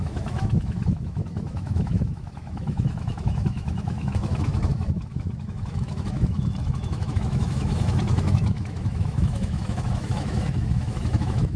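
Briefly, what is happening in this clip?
A boat's engine idling steadily with a low rumble, voices mixed in.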